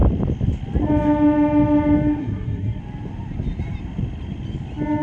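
Train horn sounding two steady blasts, the first about a second in and lasting about a second and a half, the second starting near the end. Just before the first blast, train wheels clatter rapidly over the rail joints.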